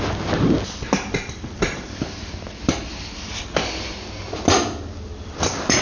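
Handling sounds of a chiropractic thoracic adjustment on a padded treatment table: scattered short clicks and knocks, the loudest about four and a half seconds in and another strong one about a second later.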